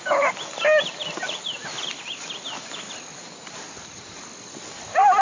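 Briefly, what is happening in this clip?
Pack of bluetick coonhounds giving voice as they run a rabbit: quick runs of short barks at a few different pitches.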